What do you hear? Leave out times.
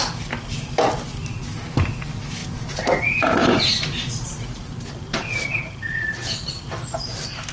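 Hands working a large corrugated engine-bay hose loose and pulling it off: irregular knocks, clicks and handling noise of plastic and rubber, with a few short high squeaks.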